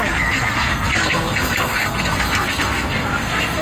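A flock of Canada geese calling: many short, overlapping honks and clucks throughout, with one louder, lower honk near the end.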